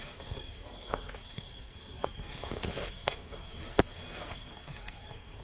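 Night crickets chirping in a steady, high, pulsing rhythm. Scattered knocks and clicks from people moving about in the wooden tree house, the loudest a little after three and a half seconds in.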